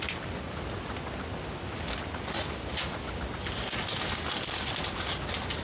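A small plastic bag of thermoplastic colour pellets being handled, crinkling and rustling in bursts, with scattered light clicks. One sharp click a little under two and a half seconds in is the loudest sound, and a thicker run of rustling comes about three and a half to four and a half seconds in.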